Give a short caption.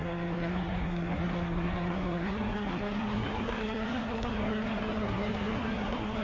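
Electric motor and propeller of an FMS Kingfisher RC plane in flight, heard from its onboard camera: a loud, steady drone under heavy wind rush. The propeller hum steps up and down in pitch a few times as the throttle changes.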